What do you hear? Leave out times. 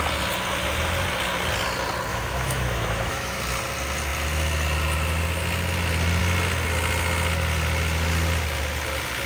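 Diesel engine of an earthmoving machine running and working.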